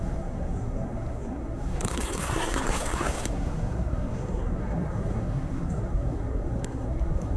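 Baitcasting fishing reel being cranked, a low mechanical whir under a steady background, with a brief rushing noise a little past one and a half seconds in that lasts just over a second.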